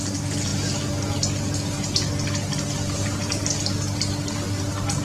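Steady low hum, with scattered faint high clicks throughout.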